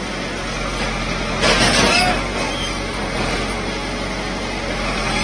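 Excavator's diesel engine running steadily, with a brief louder noisy burst about one and a half seconds in.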